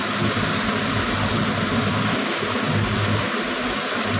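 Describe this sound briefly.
Steady, even hiss of background noise, with no distinct events.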